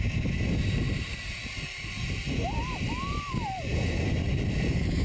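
Wind buffeting the helmet microphone and a zipline trolley running along the cable on a fast zipline descent, loud and steady. About two seconds in, a high voice gives two rising-and-falling cries.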